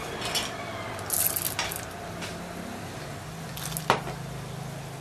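Tempering seeds frying in hot oil in a steel kadai: a steady sizzle with a few sharp crackles and spits, the sharpest about three and a half seconds in, as more is sprinkled into the oil.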